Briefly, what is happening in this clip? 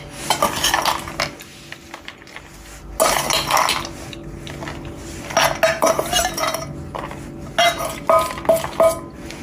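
Metal spoon clinking and scraping against a metal cake ring and baking tray in scattered bursts, a few strikes leaving short metallic rings.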